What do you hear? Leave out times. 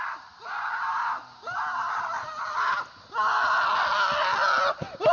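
A person screaming in about five long bursts with short breaks between them, the last one the loudest.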